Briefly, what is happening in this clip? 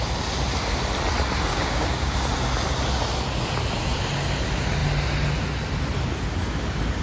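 Steady rush of a pond fountain's vertical water jet splashing back into the pond, over a low rumble of wind on the microphone.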